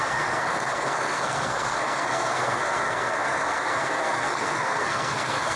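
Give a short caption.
Ride-on miniature railway cars rolling along a 1-inch-scale track.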